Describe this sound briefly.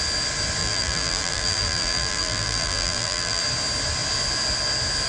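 Standing steam locomotive, Pennsylvania Railroad 0-6-0 switcher No. 643, hissing steadily with a high, steady whine over a low, uneven rumble.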